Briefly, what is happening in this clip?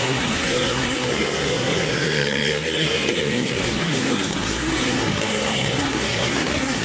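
Off-road dirt bike engines revving on a dirt enduro track, their pitch rising and falling again and again as riders work the throttle through the course.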